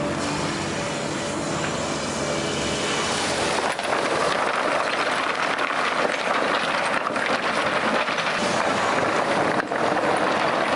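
Hydraulic excavator running while riprap stone pours from its bucket into shallow water. A steady engine hum starts suddenly. From about three seconds in it is joined by a dense, continuous rush of noise.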